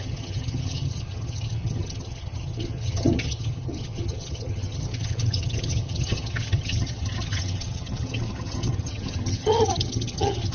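Kitchen mixer tap running steadily into a stainless steel sink, the stream splashing over a cup and a hand held under it.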